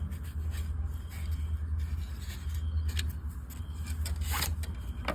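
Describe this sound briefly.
Close handling noise as a cord is wrapped and pulled tight around wooden battens: rustling and scraping of rope on wood, with small clicks and knocks.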